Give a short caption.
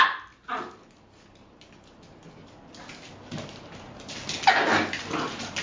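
Dogs barking.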